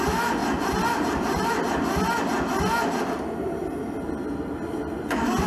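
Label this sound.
starter motor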